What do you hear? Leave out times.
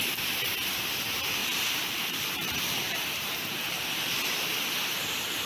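Storm surf on rough sea breaking and washing against a concrete breakwater: a steady rushing noise, with wind buffeting the microphone.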